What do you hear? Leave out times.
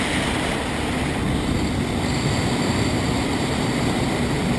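Motorized hang glider (trike) in flight: its engine and propeller drone steadily under a loud rush of wind over the open-cockpit microphone.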